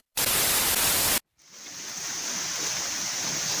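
A burst of loud static noise, hissing evenly for about a second and cutting off abruptly. After a short silence, a faint steady high hiss of outdoor background fades in.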